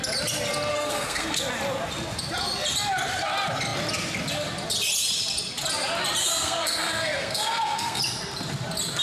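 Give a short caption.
Basketball game sounds in a large gym: the ball bouncing on the court amid many overlapping voices of players and spectators calling out.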